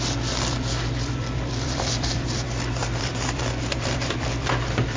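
Serrated bread knife sawing back and forth through a crusty whole wheat loaf, a rasping rub with each stroke. A few sharp clicks come near the end.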